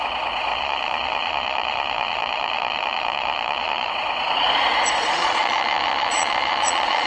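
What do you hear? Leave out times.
RC tractor running.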